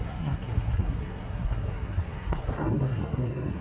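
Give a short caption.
Wind rumbling over the microphone of a camera on a moving bicycle, mixed with road traffic.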